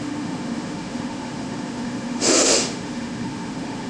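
A single short, sharp breath through the nose, a sniff or snort, about two and a half seconds in, over a steady low room hum.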